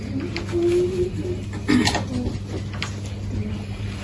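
Two short, low, pitched voice sounds, about a second in and again near two seconds in, over a steady low electrical hum and a few light clicks in a quiet room.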